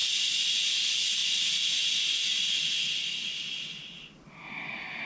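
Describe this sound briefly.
A woman's paced yogic breathing.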